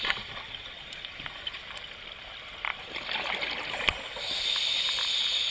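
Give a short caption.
Scuba diver breathing through a regulator underwater.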